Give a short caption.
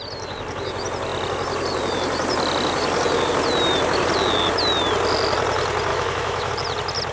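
Farm tractor engine running.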